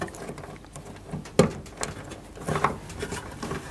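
Hands handling plastic wiring connectors and wires on a tumble dryer's heater element assembly: light rustling with scattered small clicks and taps, the sharpest about one and a half seconds in.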